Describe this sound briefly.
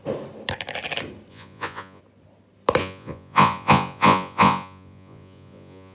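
Plastic clicks and knocks of a clip-lock plastic food tub being handled, its latches flipped and lid lifted off.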